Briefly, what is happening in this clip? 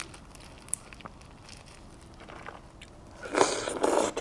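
Close-miked crayfish eating: shells cracking and crunching as they are peeled and bitten, with chewing in between.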